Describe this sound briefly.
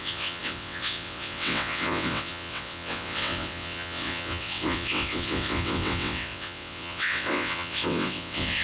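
Hot oil sizzling in a kadai with scattered sharp pops and clicks as half-fried cauliflower pakoras are scooped out with a metal slotted skimmer.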